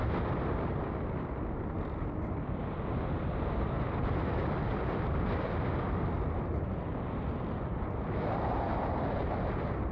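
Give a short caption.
Wind rushing over an onboard camera on a radio-controlled plane in flight: a steady rush that swells and eases several times.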